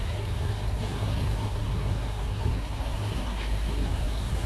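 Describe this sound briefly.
Truck engine running steadily at low speed, heard from inside the cab.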